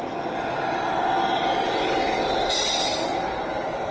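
Radio-controlled Mercedes Actros model tractor unit pulling a container trailer, its drive running steadily and growing a little louder as it passes close. A short hiss sounds about two and a half seconds in.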